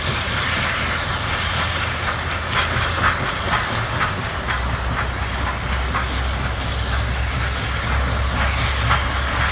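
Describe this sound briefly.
Baldwin 2-8-2 Mikado steam locomotive working a narrow-gauge freight train past, its exhaust a steady rush that grows louder as it draws nearer.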